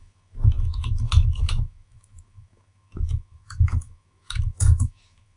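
Computer keyboard typing: a quick run of keystrokes, then a few single keystrokes, each a sharp click with a dull thump. It is the sound of typing a URL path into a browser address bar.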